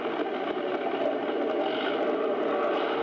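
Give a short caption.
Car engine running under load.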